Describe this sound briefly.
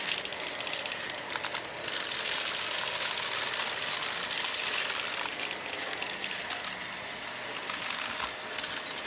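Shark Professional Lift-Away upright vacuum running steadily while picking up a mixed pile of beads, paper bits and lint, with a dense rattle of hard particles clattering up through the cleaner head into the dust cup.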